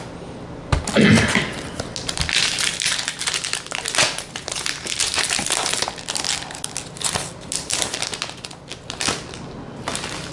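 Foil wrapper of a Magic: The Gathering booster pack crinkling as it is torn open and handled. The crackling starts about half a second in and dies down near the end.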